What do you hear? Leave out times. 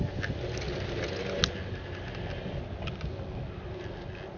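Steady low rumble of wind and chairlift ride noise on the microphone.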